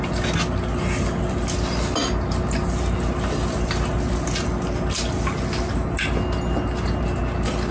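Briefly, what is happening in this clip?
Metal spoons clinking and scraping against ceramic bowls during a meal: a handful of separate clinks.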